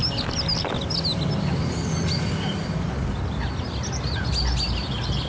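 Small birds chirping in short repeated tweets over a low, steady hum of street traffic, with a single sharp knock about half a second in.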